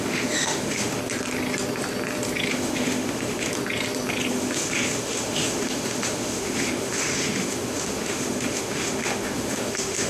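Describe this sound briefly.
A feral cat chewing and biting a small piece of food: a stream of soft wet clicks and smacks that comes in bursts.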